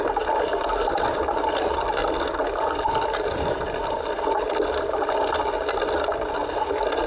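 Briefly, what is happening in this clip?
Bike riding along a dirt trail, heard from a handlebar-mounted camera: a steady rumble of tyres and wind.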